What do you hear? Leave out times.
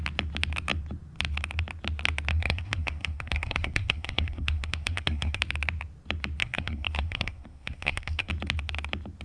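Fast, continuous typing on a YUNZII B75 gasket-mount mechanical keyboard with LEOBOG Graywood V3 linear switches, a PC plate and ABS double-shot keycaps: a rapid stream of key clacks with a few brief pauses.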